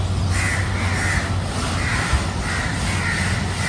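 A crow cawing over and over, short harsh calls about twice a second, over a steady low hum.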